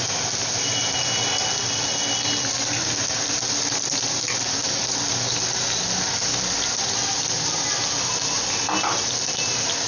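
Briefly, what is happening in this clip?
Raw banana slices in chickpea-flour batter deep-frying in hot oil on high flame: a steady sizzle full of small crackles and pops.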